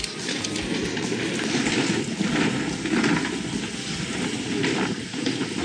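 Mountain bike ridden fast along an indoor flow trail: tyres rolling over the track surface in a steady rumble that swells in waves through the berms, with light rattles from the bike and air rushing past the camera microphone.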